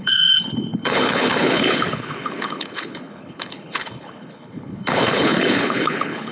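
Beretta A300 Ultima Competition 12-gauge semi-automatic shotgun firing a rapid string of shots about half a second in, then a few more shots, with another loud shot about four and a half seconds in whose report rings out and fades slowly.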